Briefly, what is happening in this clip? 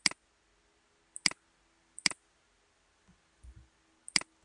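Computer mouse clicking, about seven sharp clicks at uneven intervals, several heard as a quick double tick of button press and release.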